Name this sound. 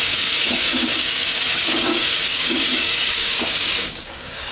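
water tap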